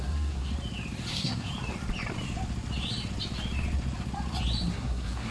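Birds chirping, short high calls scattered every second or so, over a low, uneven rumble.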